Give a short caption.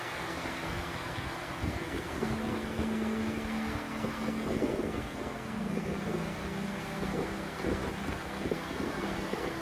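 Twin outboard motors on a speedboat, with wind and rushing water.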